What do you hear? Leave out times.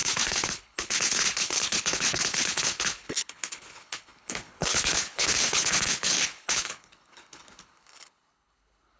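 A row of small ground fireworks going off.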